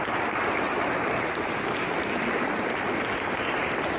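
Audience applause: many people clapping steadily in a hall, a dense patter of overlapping claps.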